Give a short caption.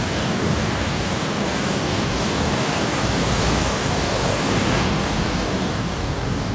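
Rough sea surf breaking and washing up a beach of rounded stones: a steady rush of waves.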